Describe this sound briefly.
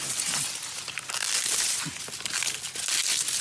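Sugarcane leaves, dry and green, rustling and crackling as someone pushes through the cane.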